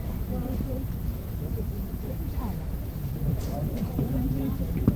Wachendorf, Tennisplatz, Bussard
05.07.2008, 15:00
auf dem weg zur bruder-klaus kapelle.